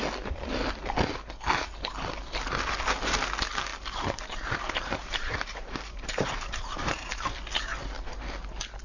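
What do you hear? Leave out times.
Close-up crunching and crackling of compacted shaved ice being bitten and chewed, with fingers raking through the loose ice in the bowl.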